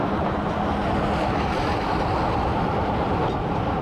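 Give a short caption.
Diesel-hauled passenger train passing close by: the continuous rumble of coach wheels on the rails mixed with the running of the diesel locomotives' engines.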